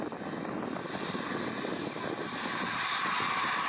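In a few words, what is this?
jet turbine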